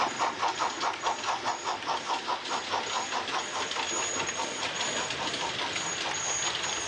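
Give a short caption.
Model railway train (a steam locomotive hauling coaches) running on the layout's track. Its wheels click rhythmically.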